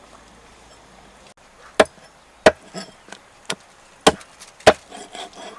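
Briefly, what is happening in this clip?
Meat cleaver chopping frogs on a thick round wooden chopping block: sharp, irregular chops.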